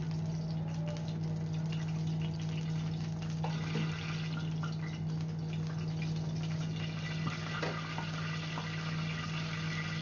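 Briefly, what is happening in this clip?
Oil and melting ghee heating in a large blackened frying pan, sizzling.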